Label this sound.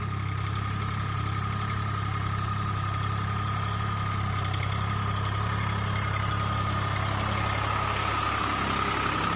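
tractor engine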